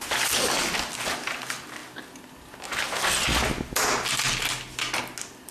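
Desk handling noises from studying: rustling of paper with sharp clicks and knocks from pens and highlighters being picked up and set down. The sharpest knock, about four seconds in, is the loudest.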